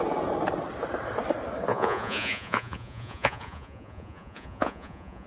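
Skateboard wheels rolling over concrete pavement, then three sharp clacks of the board striking the ground, the loudest about three seconds in.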